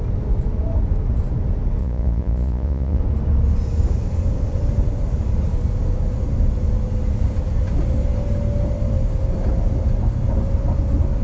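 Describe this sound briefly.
Running sound heard inside a JR West 381 series limited express electric train: a steady low rumble of wheels on rail, with a faint whine that slowly rises in pitch.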